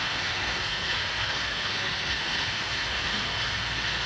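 Steady, fairly loud background din of a large indoor public space, an even rushing noise with a low rumble, picked up by a phone's microphone.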